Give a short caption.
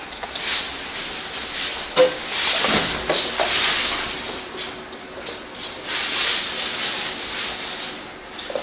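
A kitten scampering and pouncing on a hard tiled floor.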